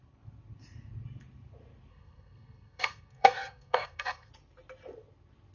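A spoon scraping and knocking against a nonstick frying pan as curry is served out into a bowl, with four sharp clinks close together just past the middle and a few lighter taps around them.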